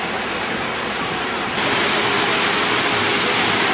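Whitewater churning in a river-raft ride's rapids channel, a steady rush that gets louder and brighter about two seconds in.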